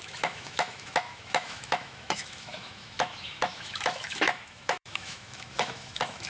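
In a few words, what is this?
cleaver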